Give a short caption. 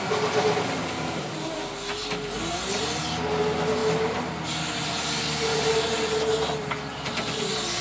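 W130 wheel loader's diesel engine running under load, heard from the cab, its engine speed dropping and picking back up several times as the machine works.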